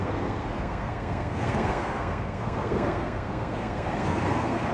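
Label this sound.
waves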